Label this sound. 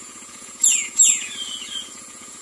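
bird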